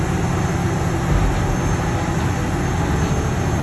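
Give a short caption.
Caterpillar 631E wheel tractor scraper's diesel engine running steadily under load as the scraper loads soil into its bowl, a deep, even engine sound with no breaks.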